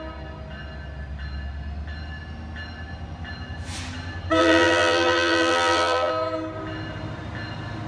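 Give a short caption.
New Jersey Transit PL42AC diesel-electric locomotive sounding its multi-note horn in the grade-crossing pattern: long, long, short.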